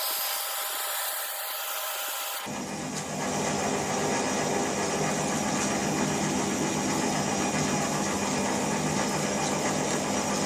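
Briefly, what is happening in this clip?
Abrasive cloth rubbing on a rifle barrel spinning in a metal lathe, a steady hiss.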